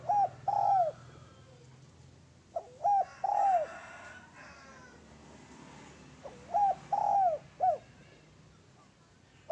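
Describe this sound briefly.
Spotted dove (derkuku, tekukur) cooing.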